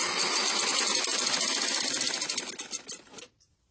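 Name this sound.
sewing machine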